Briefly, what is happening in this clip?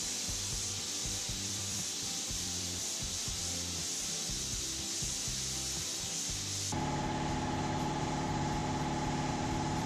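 Gravity-feed paint spray gun hissing steadily as it sprays automotive paint onto a truck body.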